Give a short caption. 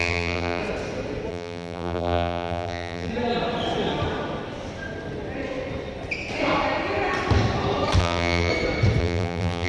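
Badminton play in a large indoor hall, echoing: sharp hits and thuds of rackets on the shuttlecock and players' feet on the court.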